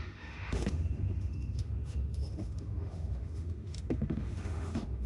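Handling noise: a few scattered light clicks and clinks from the small metal parts of a 12 V cigarette-lighter socket being turned in the hand, with a small cluster about three and a half seconds in, over a steady low rumble.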